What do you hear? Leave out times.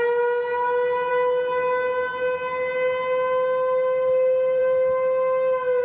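American Signal T-128 rotating electromechanical siren sounding.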